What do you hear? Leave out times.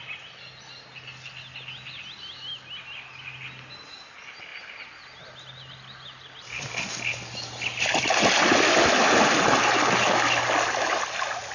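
Small birds chirping and trilling around a pond.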